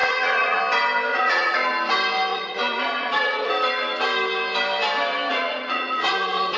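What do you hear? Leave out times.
Church tower bells ringing changes: a steady, rapid succession of bell strikes overlapping one another, running on without a break.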